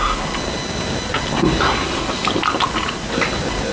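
A person chewing food quietly with mouth closed: faint, irregular wet clicks and smacks.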